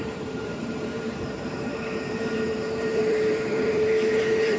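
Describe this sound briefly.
Jet airliner landing.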